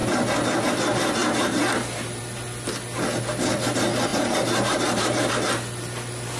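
Small hand file scraping across the cut ends of a gold ring shank in quick back-and-forth strokes, about five a second, filing off the burrs so the ends line up. There are two runs of strokes, each two to three seconds long, with a short pause between them.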